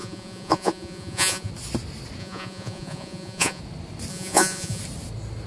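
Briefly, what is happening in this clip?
Mauser HSc pistol and its steel magazine being handled: scattered sharp metallic clicks and clacks.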